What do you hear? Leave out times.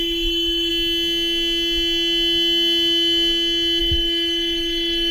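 Car horn of the burning car sounding in one steady, unbroken tone.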